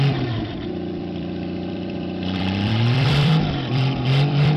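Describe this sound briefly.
A 1959 Studebaker 185 ci flathead straight-six, running on a stand, is revved up several times at the throttle, held up briefly.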